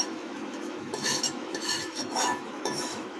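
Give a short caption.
Steel spoon scraping and tapping against a non-stick frying pan as fried green peas are scooped out into a cup, in irregular clusters of clicks and scrapes over a steady low hum.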